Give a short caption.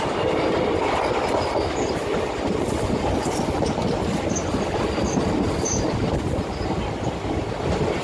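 Train running along the track, with a steady rumble and repeated wheel clatter over rail joints.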